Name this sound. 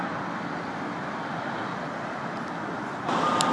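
fire truck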